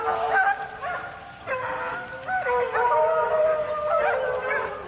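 A pack of Penn-Marydel foxhounds in full cry: many overlapping long, wavering bays and howls at different pitches, the hounds giving tongue as they trail a scent.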